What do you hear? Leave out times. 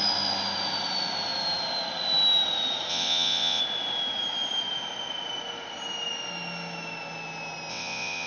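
Mosquito XET helicopter's turbine engine running steadily on the ground.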